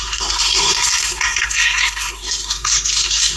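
Small irregular clinks and scrapes of kitchenware, like a spoon and dishes being handled during breakfast preparation.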